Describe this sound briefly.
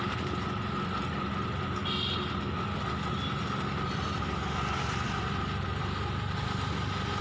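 Road vehicle running steadily with a constant whine.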